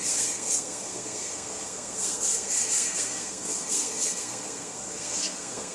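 Hands rubbing against pie-crust dough, brushing and smoothing, in several short bursts of quick strokes.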